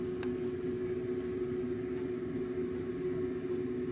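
A steady mechanical hum: a low drone with an unchanging mid-pitched tone, like a running motor. There is one sharp click about half a second in.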